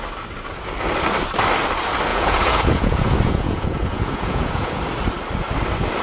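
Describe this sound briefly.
Wind buffeting an action camera's microphone while skiing downhill, with skis scraping over groomed snow through the turns.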